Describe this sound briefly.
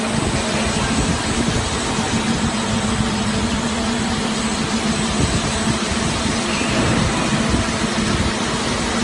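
MJ ZSFQ automatic slitting and rewinding machine running: rollers and rewind shafts turning at a steady speed, giving an even mechanical hum with a thin high whine over it.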